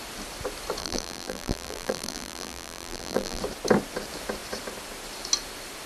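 Scattered clicks and light metal clinks of a socket ratchet wrench working the bolts on a Yamaha 6 hp four-stroke outboard's lower unit, the sharpest click about three and a half seconds in.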